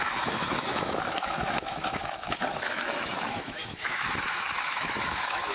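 Skateboard wheels rolling on a rough paved path: a steady gritty rumble with many small clicks over cracks and grit in the pavement.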